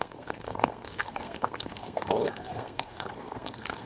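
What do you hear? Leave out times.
Close-up chewing of Oreo cookies-and-cream icebox cake, with crisp crunches of cookie pieces among the wet chewing. Many irregular clicks run throughout.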